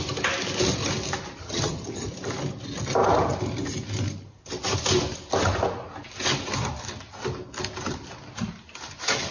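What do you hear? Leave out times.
Crumbling firebrick lining being broken out of an old steel stove body by hand: irregular crunching, scraping and clattering of brick and ash pieces, with a few sharper knocks.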